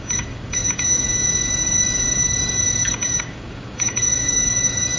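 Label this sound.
multimeter beeper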